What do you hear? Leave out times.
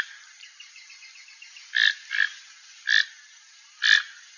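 Toco toucan giving short, hoarse croaking calls, one at a time at irregular intervals, over a steady high hiss.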